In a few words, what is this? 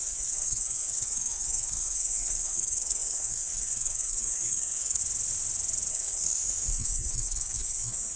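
jackal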